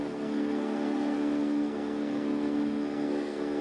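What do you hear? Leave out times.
Boat's outboard motor running at a steady speed, its pitch holding constant throughout.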